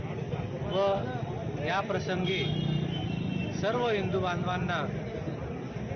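A man speaking Marathi in short phrases with pauses between them, over a steady low background hum.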